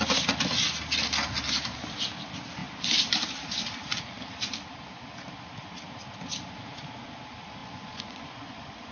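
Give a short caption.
Ferrets and a kitten scrabbling in and around a cardboard box on a wooden floor.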